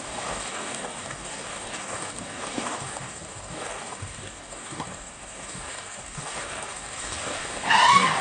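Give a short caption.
Wind and water noise.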